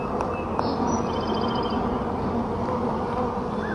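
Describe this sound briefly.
Honeybees humming steadily in an open hive box, the colony's buzz low and even.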